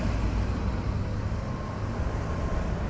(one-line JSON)
{"title": "East Elmhurst, Queens, NY, USA - Sitting Underneath The LaGuardia Airport Welcome Sign", "date": "2017-03-03 14:30:00", "description": "Traffic intersection at the entrance to LaGuardia Airport", "latitude": "40.77", "longitude": "-73.89", "altitude": "8", "timezone": "America/New_York"}